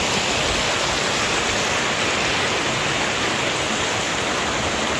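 Steady rushing noise of running water, even and unbroken, cutting off abruptly at the very end.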